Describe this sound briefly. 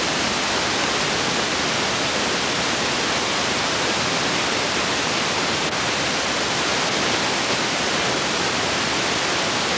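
Steady, even hiss with nothing else heard: the noise floor of a silent home-movie transfer.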